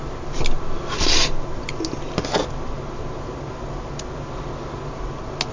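Scattered small clicks and taps of fingers and a small screwdriver handling a tiny M.2 SSD retaining screw on a laptop's metal and plastic chassis, about six in all, the sharpest about a second in.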